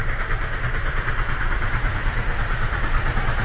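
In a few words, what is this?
train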